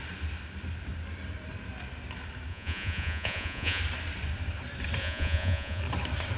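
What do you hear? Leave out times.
Ice hockey play: skates scraping and carving on the ice, with a few sharp knocks of sticks and puck, over a steady low hum of the rink.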